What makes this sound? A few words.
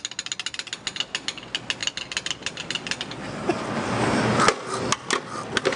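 fuel nozzle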